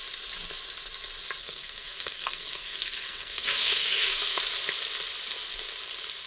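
Chicken thighs searing skin side down in hot vegetable oil in an Instant Pot's stainless steel inner pot on high sauté, giving a steady sizzle. The sizzle swells louder about three seconds in, as another thigh is laid in.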